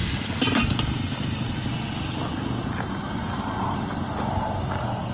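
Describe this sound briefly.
Chicken sizzling on the grates of a small Weber kettle grill.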